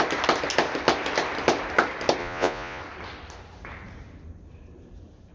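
Audience applause with loud, evenly spaced claps from someone close by, dying away about three to four seconds in. A quiet hall follows, with a faint tap or two.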